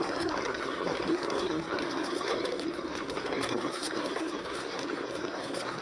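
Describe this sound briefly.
Mountain bike rolling downhill over loose gravel and dry packed dirt: a steady crunch and rumble of the tyres, with frequent sharp knocks and rattles as the bike jolts over bumps and stones.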